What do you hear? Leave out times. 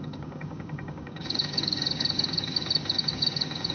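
Myford ML7 lathe running, with a carbide tool taking cuts on a spinning mild steel bar to turn a round boss. The cutting comes and goes in four spells, a high, rapidly pulsing crackle over the steady hum of the lathe.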